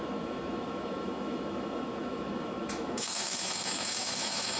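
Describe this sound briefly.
MIG welder tacking steel.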